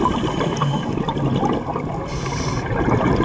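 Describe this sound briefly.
Scuba diver breathing through a regulator underwater.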